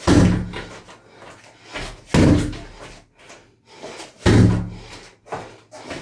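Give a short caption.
Hanging heavy punching bag being struck hard with Muay Thai kicks and punches.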